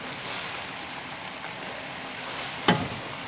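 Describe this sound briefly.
A steady hissing noise.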